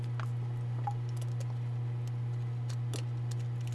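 A steady low hum with scattered faint clicks and small mouth and handling noises as someone sips soda from a plastic bottle.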